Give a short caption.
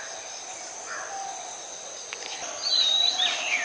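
Tropical garden ambience: insects hold steady high-pitched drones while assorted birds chirp and whistle.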